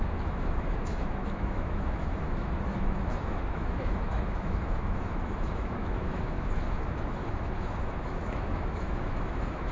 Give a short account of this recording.
Walking through the park, Environmental sounds, Traffic Sound, Tourist, Clammy cloudy, Binaural recordings, Zoom H4n+ Soundman OKM II